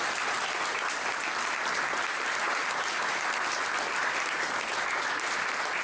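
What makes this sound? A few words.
applause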